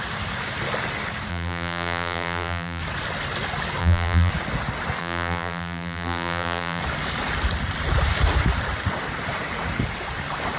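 Small waves washing onto a sandy shore, with wind buffeting the microphone in low gusts, strongest about four seconds in and again around eight to nine seconds.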